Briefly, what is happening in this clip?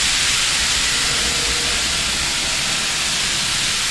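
N gauge model trains running on the layout's track.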